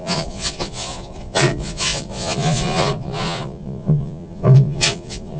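Plastic PVC pipe fittings and a hose handled and set down on the floor of an empty glass aquarium: rubbing and scraping, with a few sharp knocks, the loudest nearly four and a half seconds in.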